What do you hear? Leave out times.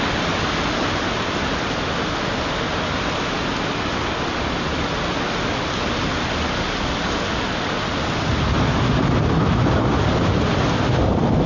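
Steady heavy rain falling on leaves during a thunderstorm.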